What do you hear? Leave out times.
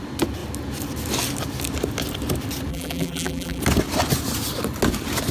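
Handling noises as a new furnace blower motor is unpacked: cardboard box rustling and tearing, with scrapes and scattered knocks of the metal motor and tools on a plywood floor.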